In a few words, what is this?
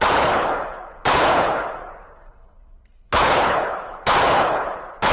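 pistol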